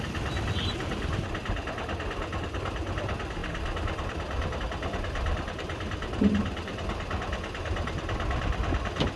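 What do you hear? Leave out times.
Engine of a river pontoon ferry running steadily under way, heard from on deck.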